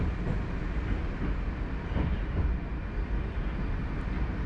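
Moskva-2018 metro train in motion, heard from inside the carriage: a steady rumble of wheels and running gear on the rails, with a few faint knocks about two seconds in.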